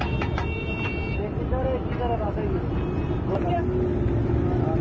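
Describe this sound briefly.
Metal spatula clattering rapidly on a flat iron griddle as minced mutton and brain (keema guttala) is chopped and mixed.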